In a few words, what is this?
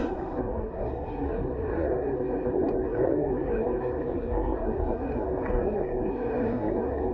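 film soundtrack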